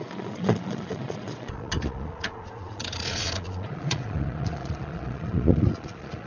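Hand ratchet clicking in short runs as a socket turns bolts under the car, with scattered metallic taps. There is a brief hiss about two and a half seconds in and a low hum in the second half.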